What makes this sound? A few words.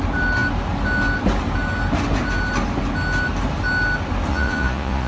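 reversing alarm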